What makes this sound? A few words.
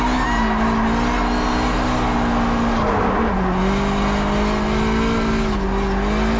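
car engine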